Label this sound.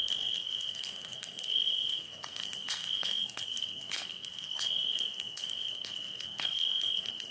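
fire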